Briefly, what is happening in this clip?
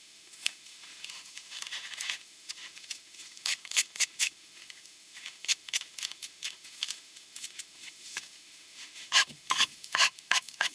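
Knife cutting through the charred, clay-baked crust of a roast on a wooden cutting board.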